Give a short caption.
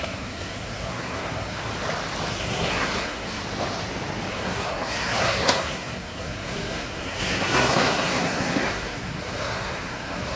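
Small waves washing onto a sandy beach.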